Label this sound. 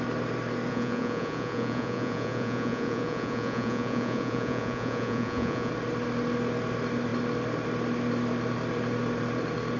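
microwave oven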